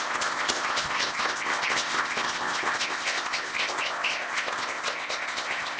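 Congregation applauding steadily with many hands clapping. The applause cuts off suddenly near the end, leaving a brief echo of the room trailing away.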